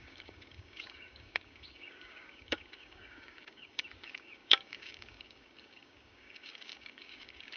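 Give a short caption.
Handling noises: scattered sharp clicks and taps, with on-and-off rustling, as a mud crab is handled with a plastic bag and a hooked crab-catching rod.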